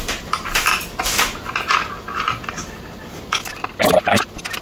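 Light clicks and scrapes of an Allen key and bolts being worked into the plastic housing of a Leader Ecoplus 230 pump as it is reassembled, with a few louder knocks about four seconds in.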